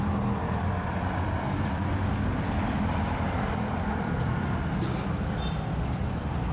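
Steady engine drone with road traffic noise, a constant low hum running throughout.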